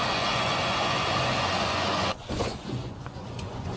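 Handheld hot-air blower running with a steady rushing hiss, warming the rubber power steering hose to soften it for removal from the filter; it cuts off suddenly a little over two seconds in, followed by a few faint handling clicks.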